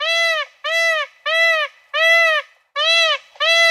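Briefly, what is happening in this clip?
Repeated high-pitched mewing animal calls.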